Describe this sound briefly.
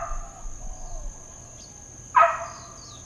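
A dog barking in the distance.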